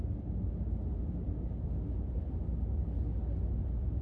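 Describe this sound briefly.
Road and engine noise inside the cabin of a moving 2018 Dodge Grand Caravan minivan.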